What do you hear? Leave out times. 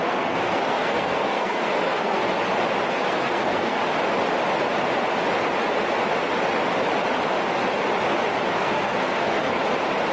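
Heavy rain falling, a steady, even rush of water with no let-up.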